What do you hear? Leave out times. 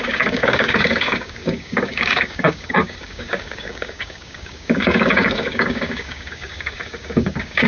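Ducks and chickens feeding at a waterer in straw: spells of rapid fine chattering from duck bills dabbling in water and feed.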